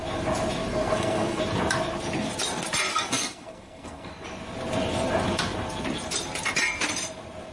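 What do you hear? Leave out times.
Metal-forming press with a single die running: repeated metallic clinks and clanks of steel parts being formed and dropping out, coming in waves with short lulls, over a steady machine hum.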